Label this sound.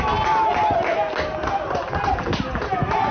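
football crowd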